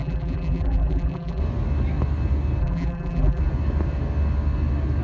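Steady low drone of an Airbus A321-200's jet engines with rushing airflow, heard inside the cabin during the climb after takeoff.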